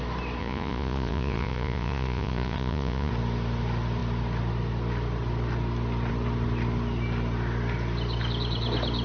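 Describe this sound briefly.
A steady low motor drone holding a constant pitch throughout.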